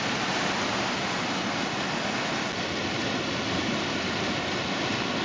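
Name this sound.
stream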